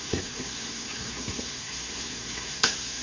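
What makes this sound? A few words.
hiss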